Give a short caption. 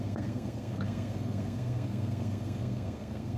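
Cooking utensils clinking and knocking against a wok while ground chicken is stir-fried.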